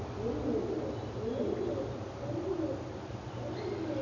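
Pigeons cooing: a continuous run of short, low, overlapping coos that rise and fall, over a steady low rumble.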